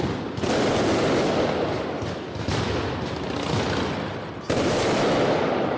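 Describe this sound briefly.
Fireworks going off in dense, rapid volleys: a near-continuous barrage of crackling bangs.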